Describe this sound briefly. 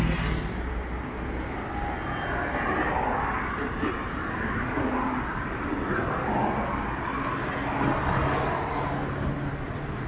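Road traffic passing close by: car, van and motorcycle engines with tyre noise, swelling and fading as vehicles go past.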